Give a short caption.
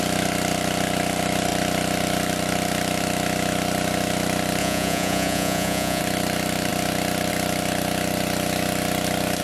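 Hyundai petrol-engine water pump running steadily at a constant speed while pumping.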